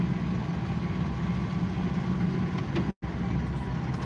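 Stock UAZ's engine running steadily at low speed, heard inside the cabin as an even low hum. The sound cuts out completely for a split second about three seconds in.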